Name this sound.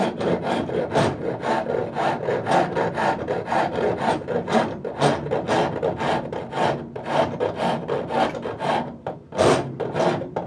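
wood rasp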